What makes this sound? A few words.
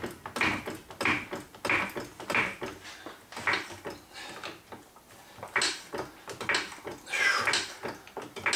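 floor jack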